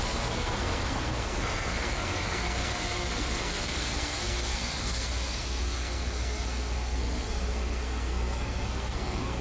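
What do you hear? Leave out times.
Loram rail grinder train rolling past, its diesel power cars running with a steady low drone.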